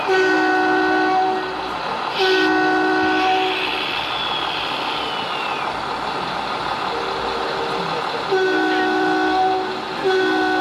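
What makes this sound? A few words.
truck horn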